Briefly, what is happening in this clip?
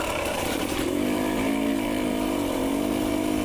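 KTM 250 XC-W TPI two-stroke dirt bike engine running under way on trail, its note rising and falling with the throttle.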